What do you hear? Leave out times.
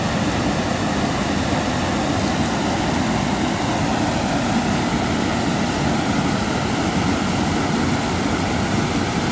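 Small waterfall pouring over a rock ledge into a pool: a steady, even rush of falling and splashing water.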